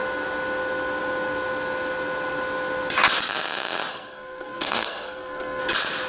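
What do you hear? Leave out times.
MIG welder laying plug welds through the drilled holes of a steel repair panel.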